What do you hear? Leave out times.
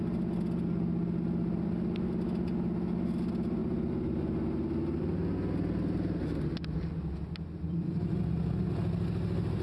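Jeep engine running steadily under light load, heard from inside the cab while driving slowly off-road.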